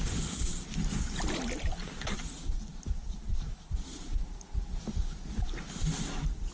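Irregular low thumps and rumble from buffeting on a body-worn camera's microphone while a baitcasting reel is cranked in, with a few faint sharp clicks.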